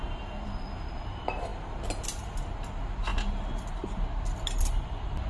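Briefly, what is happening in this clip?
Light metallic clinks and taps, scattered at irregular moments, as a brass idol and a steel tumbler are handled against a brass plate while the idol is bathed with water.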